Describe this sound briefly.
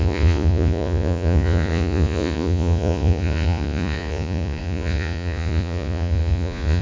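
Freight cars rolling past on steel rails: a steady rumble of wheels, with clacks as the trucks cross rail joints.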